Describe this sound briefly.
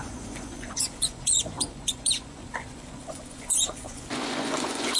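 Mice squeaking.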